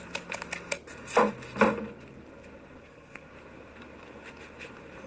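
Pastry cutter mashing avocado in a bowl: quick clicks and scrapes of its metal blades against the bowl, with two duller knocks at about one and a half and two seconds in. After that, only a low room sound with a few faint ticks.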